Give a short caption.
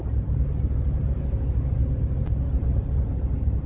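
Ferry's engine running with a steady low drone and an even hum, while wind buffets the microphone.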